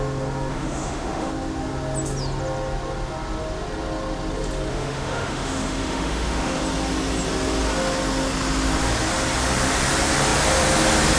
E. van Esbroeckstraat, Londerzeel, België - Church bells, cars passing by and a dog
Church bells, cars passing by and a dog
Recorded from rooftop window streetside.
ZOOM H6 XY mic 120° + compression added with Logic ProX